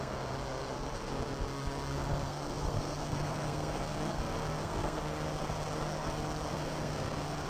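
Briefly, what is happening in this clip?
Motorcycle engine running steadily at cruising speed, its note shifting slightly in pitch a few times, under a constant rush of wind and road noise.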